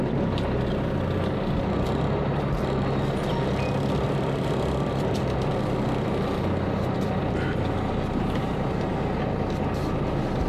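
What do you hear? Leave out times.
Semi-truck's diesel engine running steadily at low revs, heard from inside the cab as the tractor backs up to couple the lowboy trailer's gooseneck.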